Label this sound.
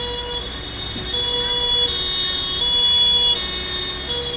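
siren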